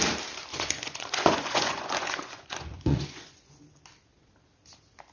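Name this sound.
plastic bag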